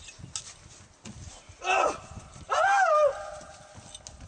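A sharp clack of prop swords striking at the start, then a person's short cry about two seconds in and a loud, high yell that rises and falls a second later.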